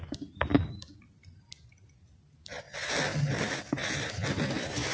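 A few sharp clicks in the first second, a short lull, then a rough rustling close to the microphone from about three seconds in, as a hand moves right by the phone.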